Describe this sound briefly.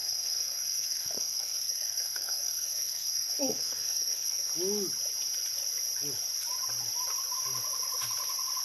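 Steady, high-pitched drone of an insect chorus in tropical forest.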